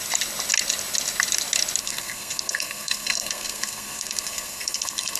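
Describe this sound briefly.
Underwater crackling on a rocky reef: a dense, irregular stream of sharp clicks and snaps, the sound snapping shrimp make, over a faint steady hum.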